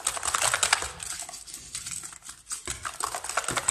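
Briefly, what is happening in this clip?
Hand whisk beating flour into cake batter in a glass bowl.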